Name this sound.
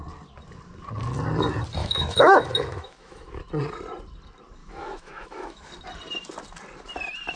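dog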